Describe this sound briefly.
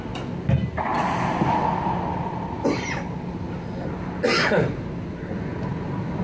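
Racquetball being struck and slamming off the walls of an enclosed court, a handful of sharp echoing cracks.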